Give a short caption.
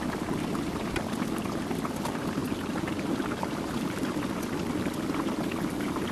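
Handheld gas torch burning steadily, a constant low rushing noise with a fine crackle, as its flame heats a steel tube joint for brazing.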